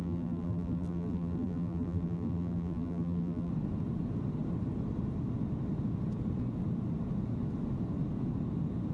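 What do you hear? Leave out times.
Steady low cabin rumble of an Airbus A330-243 in its climb after takeoff: the Rolls-Royce Trent 700 engines and the airflow past the fuselage, heard inside the cabin from a seat behind the wing. It stays even throughout, with no changes in pitch or level.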